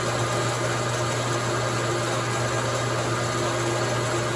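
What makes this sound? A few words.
lathe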